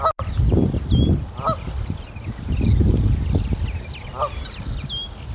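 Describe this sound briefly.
Canada geese honking: a couple of single honks early.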